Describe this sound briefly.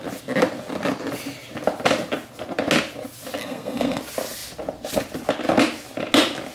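Plastic airbox side cover of a Yamaha YZ250FX being handled and pressed into place by hand: scattered light plastic knocks, clicks and rubbing.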